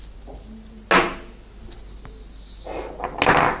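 Wooden cylinder pieces of a children's block set knocked against each other and set down on a wooden tabletop: one sharp knock about a second in, then a short cluster of clacks near the end.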